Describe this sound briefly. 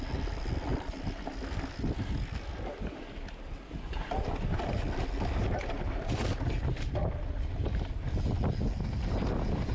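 Wind rushing over the microphone of a camera riding along on a mountain bike at race speed, with the bike rattling and knocking over rough forest trail.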